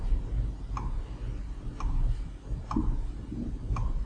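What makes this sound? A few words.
clock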